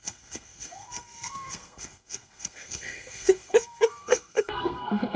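Sleeping dog whimpering: a soft rising whine, then a run of short, high squeaks, with a person laughing quietly near the end.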